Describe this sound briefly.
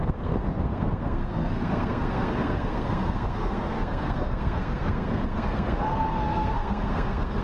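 Onboard noise of a steel wing roller coaster in motion: a steady rush of wind over the microphone mixed with the rumble of the train running on its track.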